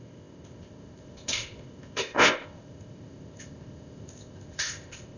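Glass hot-sauce bottle being handled and opened: about six short sharp clicks and clinks, with a brief scrape about two seconds in.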